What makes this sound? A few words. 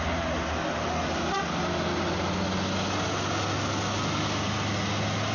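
bus engine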